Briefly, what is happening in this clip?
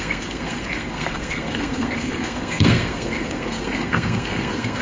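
Warmink Dutch mantel clock ticking steadily and softly.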